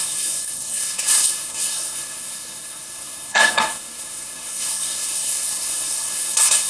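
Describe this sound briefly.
Kitchen tap running steadily into the sink, with dishes or utensils clattering a few times.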